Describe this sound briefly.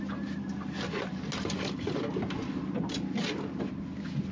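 Boat motor running at a steady pitch, with irregular knocks and clicks over it.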